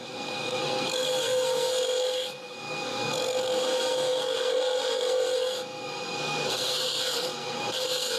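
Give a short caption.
Pen blank being shaped on a spinning mini wood lathe: a continuous rasping scrape of the work against the turning blank, broken by several short pauses as the hands come off, over a steady motor hum.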